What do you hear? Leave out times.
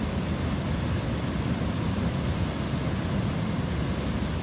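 Steady rush of a swollen, muddy river pouring over a low stepped weir, even and unbroken, with most of its weight deep and low.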